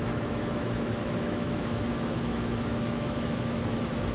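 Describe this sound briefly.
Automatic car wash tunnel equipment running steadily: a constant mechanical hum with two steady tones under an even rush of noise.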